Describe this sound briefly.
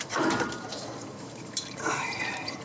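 Metal clinks and knocks of a lifting chain being rigged to a 6.5 diesel cylinder head.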